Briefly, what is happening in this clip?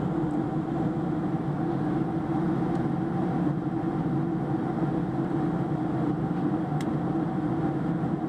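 Steady cabin drone of a Boeing 737-700 in flight, heard at a window seat over the wing: its CFM56 turbofan engines and airflow make a loud, even rush with a constant low hum.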